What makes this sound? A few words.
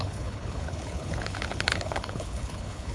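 rain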